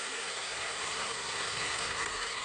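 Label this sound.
pole saw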